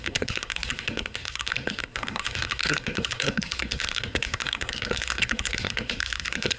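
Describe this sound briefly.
Typing on an NK65 Milkshake Edition mechanical keyboard with filmed, lubed NovelKeys Silk Yellow linear switches and modded stabilizers, set straight on a wooden desk with no deskmat.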